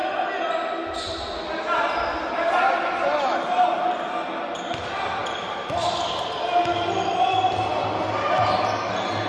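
Basketball bouncing on a hardwood court in a large, echoing sports hall, with players and spectators calling out over the game.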